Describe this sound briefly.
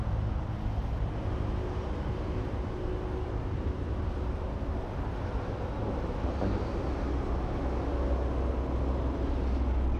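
Steady low rumble of road traffic, with faint engine hum swelling and fading as vehicles pass.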